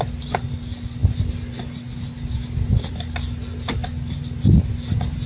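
Phillips screwdriver unscrewing a screw from a plastic steering column cover: irregular small clicks and scrapes of the tool turning in the screw head, over a low steady hum. There is a louder knock about four and a half seconds in.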